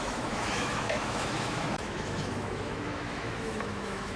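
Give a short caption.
Crepe-making work sounds: scattered clinks and knocks of utensils and dishes over a steady background hum.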